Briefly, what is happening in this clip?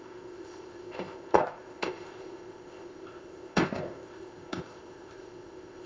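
Things being handled and set down: about eight sharp knocks at uneven intervals.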